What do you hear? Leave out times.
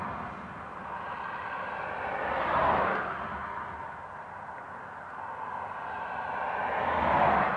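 Road traffic: cars passing one after another, each swelling to a peak and fading away, about eight pass-bys in all.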